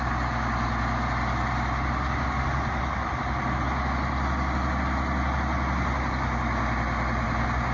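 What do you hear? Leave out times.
Challenger 85C tractor's diesel engine running as it pulls up beside a dump truck.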